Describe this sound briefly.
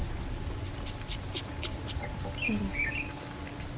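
Puppies being bottle-fed in a plastic basin: scattered small clicks and scratches.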